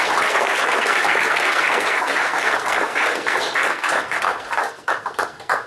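Audience applauding: dense clapping that thins out near the end into a few scattered claps, then stops.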